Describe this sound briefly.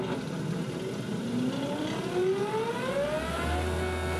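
Fieldpiece 8 CFM vacuum pump switched on with a click.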